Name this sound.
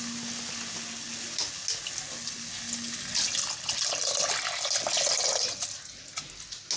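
pouring water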